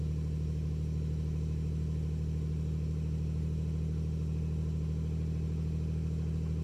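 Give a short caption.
A 2001 Lexus IS300's 2JZ-GE inline-six cold-starting in freezing weather.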